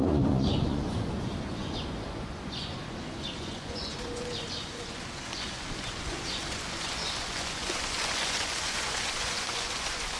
Rain, downtown Bucharest
Rain beginning to pour in the yard behind the apartment buildings
Bucharest, Romania, 14 June 2011, ~16:00